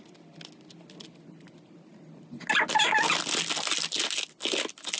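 Thin clear plastic packaging crinkling continuously as a roll of tape is handled and slipped into it, starting about halfway through after a few faint rustles.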